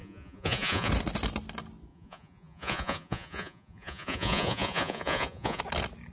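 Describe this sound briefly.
Plastic DVD cases being handled: irregular clicks, knocks and rattles as cases are picked up and shuffled and a case is opened, with short rustles in between.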